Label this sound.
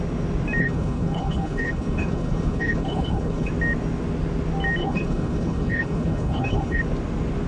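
patient monitor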